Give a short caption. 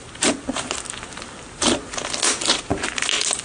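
Thick clay slime with foam beads being pressed and squeezed by hand, giving irregular clusters of wet pops and crackles as trapped air bubbles burst, with short pauses between handfuls.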